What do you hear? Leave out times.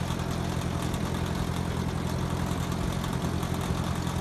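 Tractor engine running steadily at an even speed as the tractor drives along, heard from on board.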